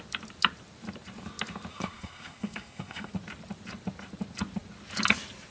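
Irregular light clicks and scrapes of a small screwdriver and wires being worked into a screw terminal block, with a brief louder flurry of clicks near the end.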